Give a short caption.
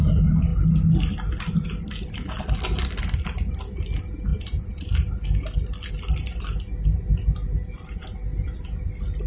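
Small plastic zip-lock bag of fish oil capsules crinkling as a hand squeezes and turns it, in scattered sharp crackles.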